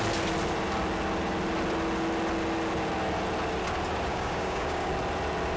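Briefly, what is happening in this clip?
VW Beetle rally car's engine running at a steady pitch, heard from inside the car.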